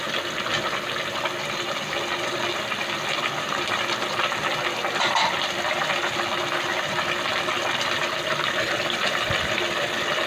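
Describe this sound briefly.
Pot of chicken noodle soup with cabbage bubbling at a steady boil under a faint steady hum. A plastic spoon knocks against the pot a few times.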